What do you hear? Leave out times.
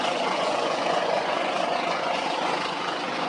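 Forage and grass chopper driven by a small petrol engine, running steadily as material is fed into the cutter.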